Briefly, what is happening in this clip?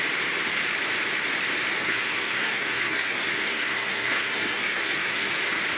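Waterfall spilling over rock into a shallow pool: a steady, unbroken rush of falling water.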